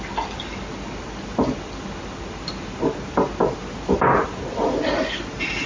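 Milk kefir being poured from a mixing bowl into a jug, with faint liquid sounds and a few sharp knocks of crockery and glass on the counter. The loudest knock comes a little after four seconds.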